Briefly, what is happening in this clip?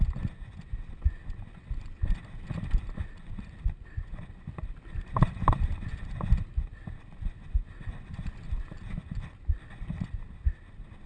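Wind and road noise from a bicycle ride.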